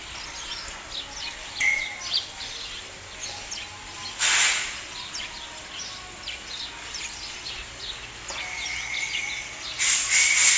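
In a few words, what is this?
birds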